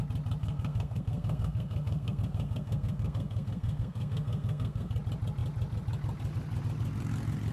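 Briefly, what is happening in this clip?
Honda VTX 1800C's large V-twin engine running at a steady idle after a cold start, with an even low pulse.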